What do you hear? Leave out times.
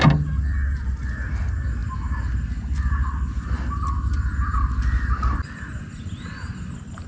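A continual chorus of birds calling.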